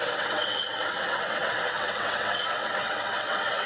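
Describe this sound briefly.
Self-made radio-controlled Liebherr 944 excavator model working, its drive and mechanism making a steady whirring, rattling mechanical noise.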